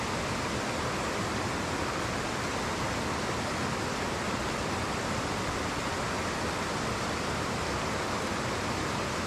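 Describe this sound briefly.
Shallow rocky stream rushing over boulders and small cascades, a steady, unbroken water noise.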